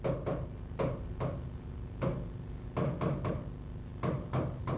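Irregular short taps and clicks of writing, about a dozen over a few seconds, as a title is written out.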